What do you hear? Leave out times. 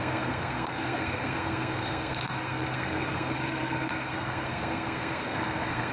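Binter ATR 72 turboprop taxiing, heard as a steady hum over a hiss of engine and airport noise. A few sharp clicks stand out.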